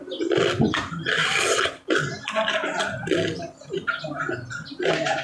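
Raw cucumber being bitten and chewed close to the microphone: irregular crunches and wet mouth clicks, with a sharp crunch about half a second in.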